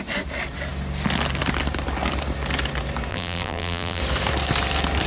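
A few quick rubbing strokes at the start, then a steady spraying hiss from about a second in, which grows stronger in the upper range from the middle on, over a low steady hum.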